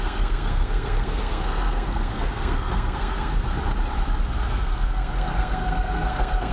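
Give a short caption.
Kart engines running continuously at racing revs, heard from an onboard camera, with several engine notes together as the pack runs nose to tail. The pitch dips and rises a little as the throttle changes, under a steady deep rumble.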